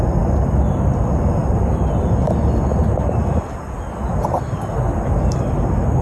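Steady low outdoor rumble with a few short, faint bird calls, from fowl, a little before and after the middle.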